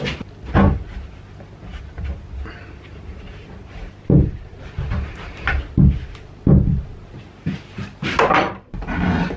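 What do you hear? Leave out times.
Knife paring the edge of a leather insole on a shoe last: repeated short scraping cuts.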